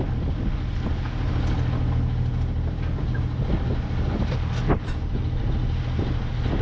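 Steady low drone of a sailing yacht's engine under way, with wind and water rushing past. A couple of short knocks come about half a second and about four and a half seconds in.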